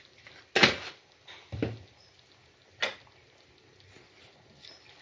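A spoon knocking against the metal cooking pot three times while sugar is added to the soup: the first, about a second in, is the loudest, with the others about a second apart.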